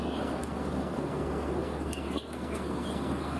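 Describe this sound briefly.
Hino dump truck's diesel engine running steadily as the loaded truck drives slowly by.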